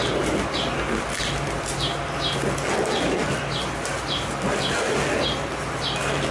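Plastic cling film being pulled off its roll and wrapped around a bagged piece of dried meat, crinkling most loudly about two and a half and four and a half seconds in. A small bird chirps over it, a short falling note repeated about twice a second.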